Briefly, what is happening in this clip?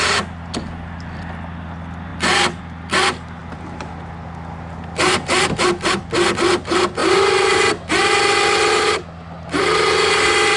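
Battery-powered Harbor Freight 2,500 lb electric ATV winch paying out its wire rope to lower a kayak down poles from a truck roof.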